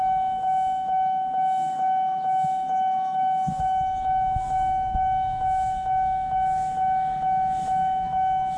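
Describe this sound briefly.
Railway level-crossing warning alarm ringing.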